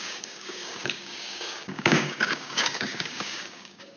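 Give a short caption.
A taped cardboard shipping box being opened by hand: packing tape ripped off and the cardboard flaps and packaging pulled, crinkling and knocking, in irregular bursts of tearing and scraping.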